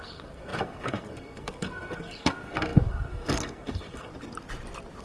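Scattered light clicks and knocks of a thin clear plastic sheet being handled and fitted against the front of a wooden radio cabinet. The loudest knocks come about two and a half seconds in and again at the very end.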